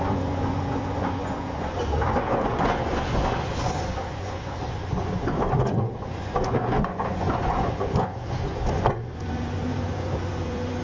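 Tracked excavator's diesel engine running steadily under load, with brief hydraulic whines, while its bucket shoves a large boulder that grinds and scrapes over rocky ground.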